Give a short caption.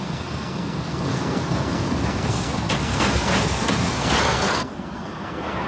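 Steel roller coaster train rumbling along its track.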